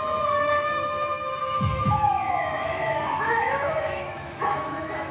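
A voice singing or chanting long, drawn-out notes that slide and waver in pitch, as in sung stage dialogue, with a couple of deep low beats about one and a half seconds in.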